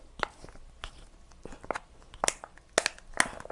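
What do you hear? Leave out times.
Plastic sauce pouch crinkling and crackling in irregular sharp bursts as it is squeezed and tugged at, while it resists being torn open.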